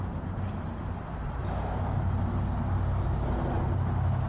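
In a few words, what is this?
engine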